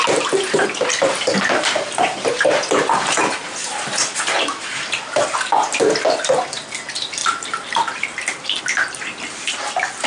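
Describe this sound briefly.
Shallow bath water splashing and lapping in a bathtub as a bearded dragon paddles through it, many small irregular splashes.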